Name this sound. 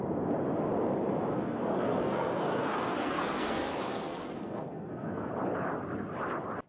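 jet aircraft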